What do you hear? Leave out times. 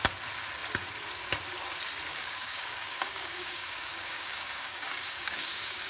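Insect larvae deep-frying in hot oil in a steel wok.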